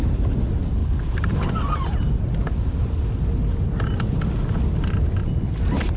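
Wind buffeting the microphone in a steady low rumble, with a few faint light clicks scattered through it.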